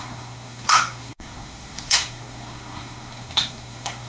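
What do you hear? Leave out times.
Batteries being pressed into the plastic battery compartment of a SwitchBot thermometer-hygrometer and the back closed up: about half a dozen short, sharp plastic clicks and snaps, scattered.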